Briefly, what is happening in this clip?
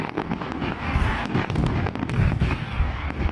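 Aerial fireworks display: many shells going off in rapid succession, a dense run of bangs and crackles with little pause between them.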